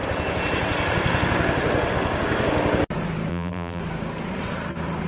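Helicopter flying overhead, its rotor beating in fast low pulses; an abrupt break about three seconds in, after which it runs as a steadier hum with a low tone.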